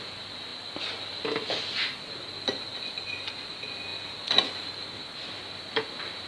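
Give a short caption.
Scattered faint light clicks and taps as cape gooseberries are dropped by hand into a glass blender jug onto ice cubes.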